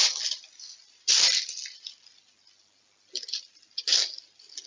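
A crinkly cover sheet being handled, rustling in short bursts: two louder ones in the first two seconds, then a run of softer ones near the end.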